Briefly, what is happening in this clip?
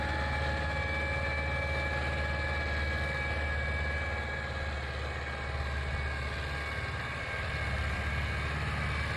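SAME Laser 90 tractor's diesel engine running steadily as it pulls a spring-tine cultivator through ploughed soil, with a steady high whine over the engine hum.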